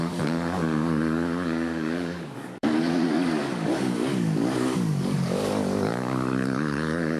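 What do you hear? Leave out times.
Enduro motorcycles revving hard as they ride a dirt forest track, the engine pitch climbing and dropping with throttle and gear changes. The sound jumps abruptly several times where separate passes are cut together.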